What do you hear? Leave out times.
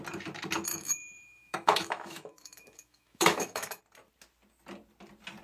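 Metal parts of an old door-knob lock rattling and clicking as the assembly is worked loose and pulled out of the door.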